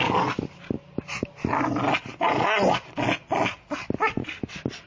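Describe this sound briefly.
Dog barking and growling in several loud bursts, with scattered clicks and rustles in between.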